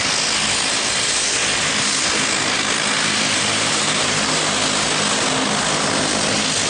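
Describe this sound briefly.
Twin turboprop engines of an Air New Zealand Bombardier Dash 8 Q300 running as it taxis, propellers turning. The sound is a loud, steady hum of several low tones over a broad hiss.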